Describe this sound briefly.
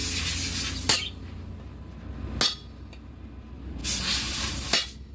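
Hammer blows on a long cold chisel driven against a Hino truck brake shoe, cutting away the old riveted brake lining.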